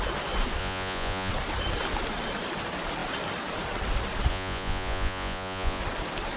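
Shallow rocky creek running over stones in riffles: a steady rush of flowing water.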